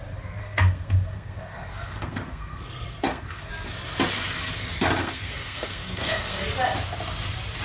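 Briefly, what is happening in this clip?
A metal slotted spatula scrapes and knocks against an iron kadhai while stirring sugar.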